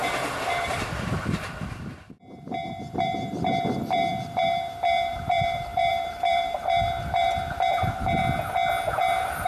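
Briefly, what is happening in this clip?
An E257-series electric limited express passes close by at speed, its wheels clacking over the rail joints.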